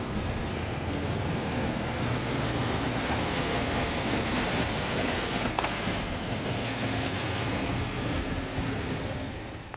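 Loud, steady rushing noise with a faint low hum under it, cutting off abruptly near the end.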